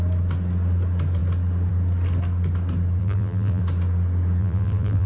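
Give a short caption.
Computer keyboard typing, scattered faint key clicks, over a loud steady low hum.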